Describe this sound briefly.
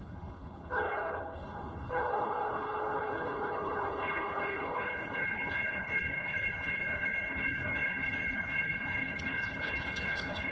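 Diesel locomotive's Nathan P5 air horn sounding for the grade crossing.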